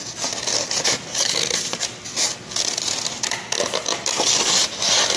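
Scissors cutting through a folded sheet of paper, in a run of short, irregular snips.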